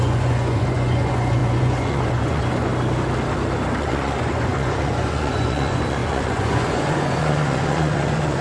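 ATV engine running at a steady trail-riding speed, heard from on board, over a steady rush of gravel and wind noise. The engine note steps up a little about seven seconds in.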